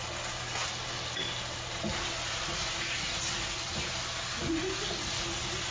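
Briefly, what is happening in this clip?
Curry-seasoned potato pieces sizzling in a hot pan while a spoon stirs them, with a few sharp clicks of the spoon against the pan.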